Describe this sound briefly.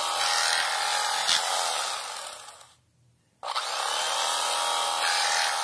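Cuisinart CEK-30 electric carving knife running as its reciprocating serrated blades slice through a tomato: a motor whine with a buzzing saw-like edge.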